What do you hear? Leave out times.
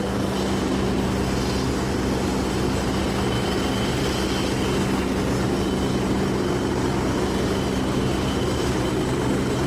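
Helicopter running at a steady pitch: a loud, constant drone with a fixed hum that neither rises nor falls.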